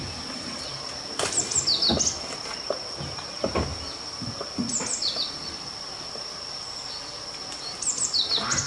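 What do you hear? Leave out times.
Outdoor garden ambience: a steady high-pitched insect trill runs throughout.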